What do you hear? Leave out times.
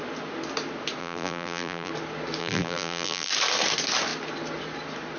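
Foil trading-card pack wrappers crinkling and cards being handled.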